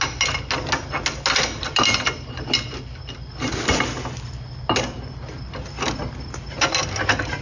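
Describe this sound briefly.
Steel parts clinking and tapping as a block is handled and fitted between the U-bolts on a truck's front axle.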